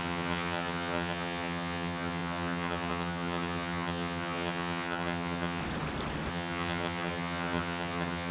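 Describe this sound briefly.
Steady low engine hum of passing ships over a constant rush of wind and water.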